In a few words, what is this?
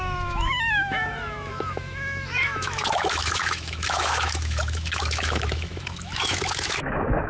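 cat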